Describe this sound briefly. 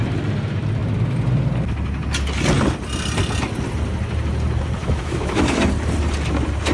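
Heil automated side-loader garbage truck with a CNG engine running while the hydraulic arm lifts and dumps curbside carts, with repeated clanks and knocks of the carts and arm.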